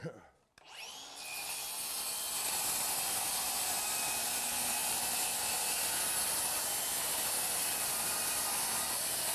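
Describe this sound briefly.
Cordless circular saw ripping a long sheet of particle board along a guide rail.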